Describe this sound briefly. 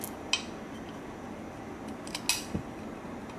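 Small hardware parts clicking and tapping against a carbon-fibre plate as they are fitted by hand.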